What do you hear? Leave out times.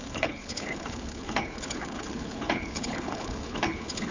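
Ice lolly flow-wrap packing machine running.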